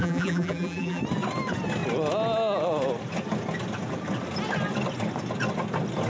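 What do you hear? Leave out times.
A cow-painted barrel train rolling over a dirt track: a steady low rumble with knocks and rattles from the wheels and cars.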